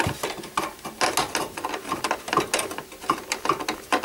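Irregular small metallic clicks and scrapes: a screwdriver working the mounting screws of an Arctic Cooling Freezer 7 Pro tower heatsink while the heatsink is pressed down onto its mounting bracket.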